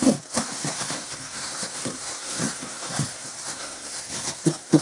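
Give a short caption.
Thin plastic bag crinkling and rustling continuously as cucumbers with salt, pressed garlic and dill are shaken and kneaded inside it, with sharp crackles every so often: the salt and seasoning being mixed through the quick-salted cucumbers.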